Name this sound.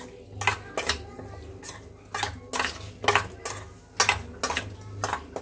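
spoon and bowl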